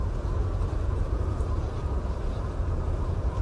wind in reeds, container terminal in background